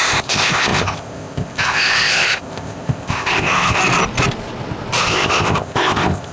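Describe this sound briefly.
Cordless drill driving screws into the crib's side panel.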